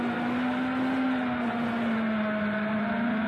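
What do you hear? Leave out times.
FPV quadcopter's motors and propellers whining steadily in cruising flight.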